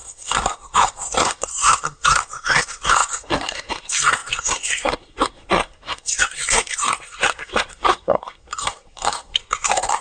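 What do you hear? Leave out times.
Ice being bitten and chewed close to the microphone: a dense run of crisp, crackling crunches that comes in bouts of chewing.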